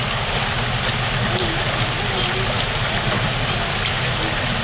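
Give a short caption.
Steady rain falling on wet pavement and lawn, a constant even hiss with a few faint ticks scattered through it.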